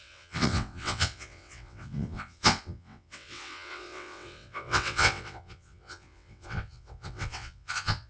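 Stay or Go slow cooker's glass lid and wire locking clips being fitted: sharp clicks and light metallic clacks in clusters, about a second in, near three seconds, around five seconds and again near the end.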